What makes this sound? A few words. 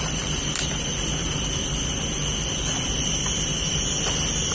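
insects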